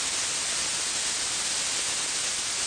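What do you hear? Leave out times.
Steady, even static hiss, with no engine note or propeller beat standing out.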